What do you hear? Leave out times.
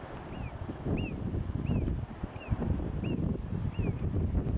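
Wind buffeting the microphone in uneven gusts, a low rumble throughout.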